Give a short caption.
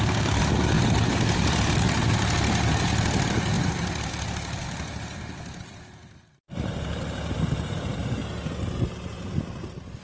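Mahindra 275 DI tractor's three-cylinder diesel engine running steadily under load, pulling a cultivator.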